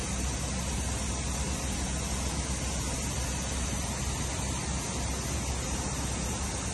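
A Cessna 152's four-cylinder Lycoming piston engine and propeller running steadily in flight, heard inside the cockpit as a constant deep drone with a hiss of airflow over it.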